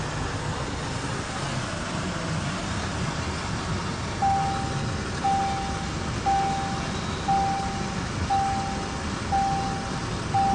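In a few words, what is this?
car engine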